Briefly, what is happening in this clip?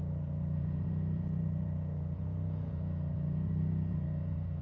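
2017 Yamaha MT-07's parallel-twin engine through an Akrapovic titanium exhaust with the dB killer removed, running steadily with its pitch wavering slightly.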